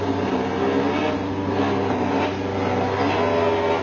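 Steady mechanical running noise: a constant low hum with wavering pitched tones above it. It is not the Ducati MotoGP bike shown, which is still switched off.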